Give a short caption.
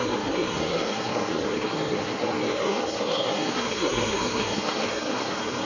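Ecovacs Deebot T9 robot vacuum running while it cleans, its suction motor making a steady whirring hum.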